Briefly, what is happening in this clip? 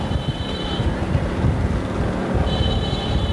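Motorcycles and scooters running at low speed in a slow street procession, with crowd noise under the engines.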